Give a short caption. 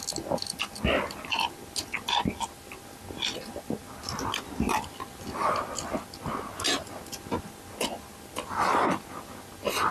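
Close-up eating sounds: food being chewed and bitten, with many small wet mouth clicks and a handful of louder bites or crunches spread through.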